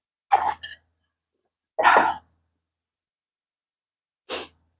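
Short throat and breath sounds from a woman just after a drink of water: three brief breathy bursts about two seconds apart, the last one softer.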